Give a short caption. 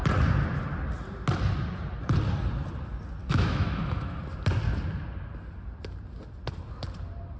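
A basketball bouncing on a hardwood gym floor.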